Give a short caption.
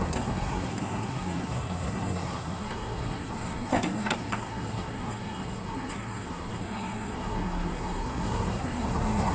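Heavy diesel machinery engines running steadily.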